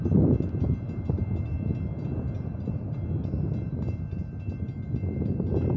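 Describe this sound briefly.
Passing CTrail Hartford Line train 6454 rumbling along the track, with faint steady high tones on top, easing off gradually.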